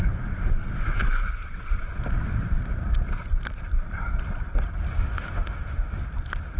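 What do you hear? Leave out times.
Wind buffeting a GoPro's microphone with water splashing and sloshing around a windsurf board and sail in the water, during a waterstart attempt.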